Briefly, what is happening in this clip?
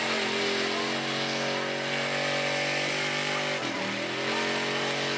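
Pickup truck engine revving hard and held at high revs under load in deep mud.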